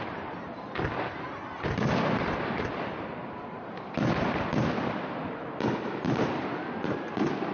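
Aerial fireworks shells bursting overhead: about nine sharp booms, some in quick pairs, each trailing off.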